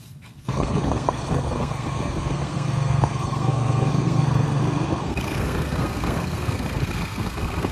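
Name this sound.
engine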